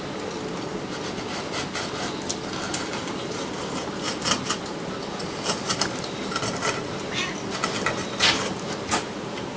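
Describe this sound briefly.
Kitchen knife cutting a sea bream into fillets on a wooden cutting board: scattered soft scrapes and small clicks as the blade works along the backbone and taps the board.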